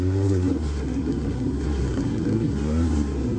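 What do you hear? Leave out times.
Dodge Neon four-cylinder engine running on a test stand, warm after a compression test.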